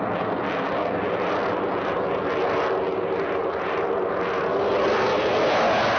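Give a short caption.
Eurofighter Typhoon jet fighter flying a low display pass, the noise of its two EJ200 turbofans very loud throughout.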